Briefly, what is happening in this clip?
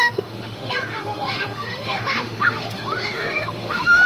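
Several young children shouting, squealing and chattering as they play together.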